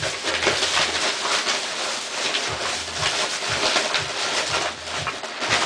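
Steady rustling and crinkling of a shopping bag or its wrapping, with many small crackles, as someone rummages through it to pull out an item.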